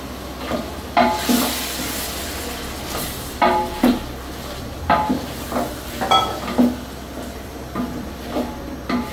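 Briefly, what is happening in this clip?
Wooden spatula stirring meat in a large aluminium cooking pot, knocking and scraping against the metal sides about a dozen times at uneven intervals, each knock leaving the pot ringing briefly.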